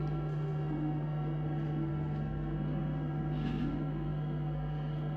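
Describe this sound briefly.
Steady low electrical mains hum on the audio track, unchanging throughout, with only faint room sound beneath it.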